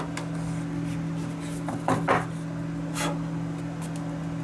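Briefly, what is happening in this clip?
Coloured pencil scratching and rubbing on paper as a flower is shaded, over a steady low hum.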